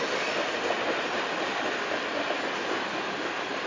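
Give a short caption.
Covered grain hopper cars of a long freight train rolling past: a steady rumble of steel wheels on the rail with light clicking at the rail joints.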